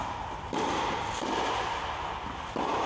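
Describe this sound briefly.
Tennis rally: a racket strikes the ball again and again with sharp pops.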